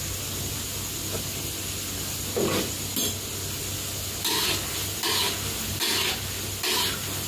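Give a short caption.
Kuih siput dough pieces deep-frying in a wok of hot oil with a steady sizzle, and a stirring utensil scraping and knocking against the wok.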